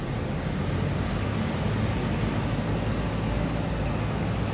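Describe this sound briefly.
Steady low rumble of distant city traffic, vehicles on roads blending into one continuous noise.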